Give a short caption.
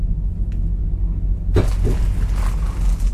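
Blister-packed products, plastic bags and a cardboard box being handled and set down on a tabletop: scattered short rustles and light knocks with quiet gaps between them, over a steady low hum.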